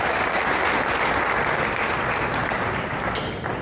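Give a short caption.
Audience applauding.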